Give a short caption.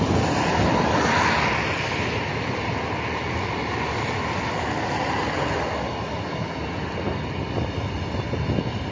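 Passenger train's sleeper coaches and car-carrier wagons rolling past on the track: a steady rumble and rush of wheels on rails that swells and eases a few times.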